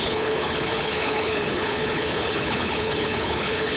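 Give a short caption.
Freight train of covered hopper cars rolling past close by: a loud, steady rumble of wheels on rail, with a steady whining tone running through it.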